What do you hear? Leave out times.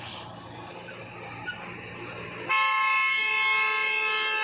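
Horn of a small park mini train sounding in three long steady blasts with short breaks between.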